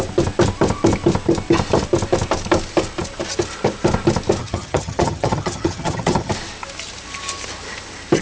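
Rapid patting, about four taps a second, as carbon fiber cloth is dabbed and pressed down into wet epoxy inside a motorcycle seat cowl; the patting stops about six and a half seconds in.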